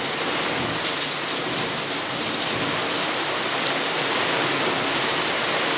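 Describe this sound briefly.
Thunderstorm: rain falling steadily.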